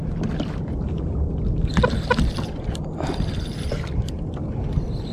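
Water lapping against the hull of a small Hobie kayak under steady wind rumble, with the faint clicking of a spinning reel being cranked to bring in a hooked fish. A couple of brief squeaks come about two seconds in.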